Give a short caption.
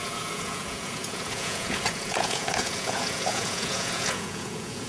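A spoon clinking and scraping against a foil food pouch and a small stainless steel pan as omelet mix is scooped into it.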